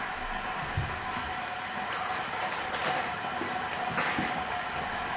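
Saucepan of water heating toward the boil on a hob with dry noodles standing in it: a steady hiss of simmering water with a faint hum and a couple of faint ticks.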